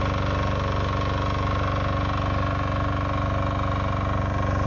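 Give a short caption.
12 hp Weima BSR 1100 BE walk-behind tiller's single-cylinder diesel engine running steadily under load as its rotary tines work through the soil.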